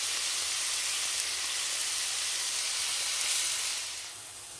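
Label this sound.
frying oil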